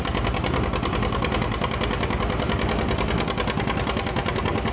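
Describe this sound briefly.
John Deere two-cylinder tractor engine working hard under load as it pulls a tractor-pull sled, its exhaust popping in a rapid, even rhythm.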